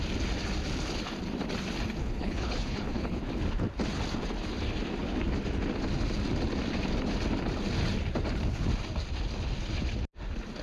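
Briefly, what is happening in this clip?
Wind buffeting the microphone of a camera on a moving mountain bike: a loud, steady, deep rush, with the ride noise underneath.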